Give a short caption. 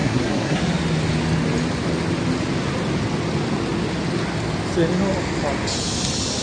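Busy city street ambience: a steady mix of passers-by's voices and traffic noise, with no voice standing out.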